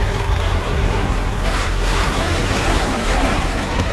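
Loud, steady, dense rumbling noise with a heavy deep low end from a horror film's soundtrack.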